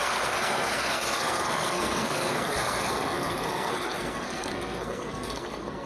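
Hot pan of butter-fried seviyan (vermicelli) hissing and sizzling loudly as water hits the hot fat, the sizzle slowly dying down as the water takes over.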